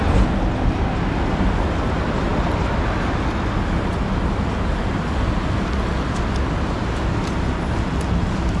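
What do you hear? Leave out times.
Downtown street ambience: a steady low rumble of traffic.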